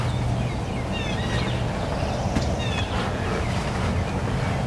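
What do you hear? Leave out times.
Wild turkey gobbling several times, over a steady low rumble.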